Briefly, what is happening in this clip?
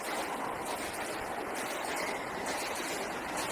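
Suburban commuter train running fast past a station platform: a loud, steady rush of wheels on rail and passing coaches.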